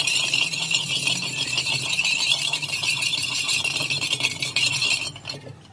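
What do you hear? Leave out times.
Small wire whisk beating warm milk and sugar in an aluminium bowl, a fast, steady scraping rattle of wire against metal as the sugar is stirred in to dissolve.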